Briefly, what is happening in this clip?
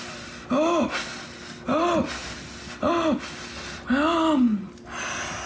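A woman huffing and puffing in a performed voice, as if blowing a house down.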